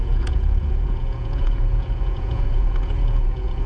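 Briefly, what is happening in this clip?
Honda Pioneer 700-4 side-by-side driving a dirt trail: its single-cylinder engine runs steadily under way over a heavy rumble, with a few sharp clicks and rattles.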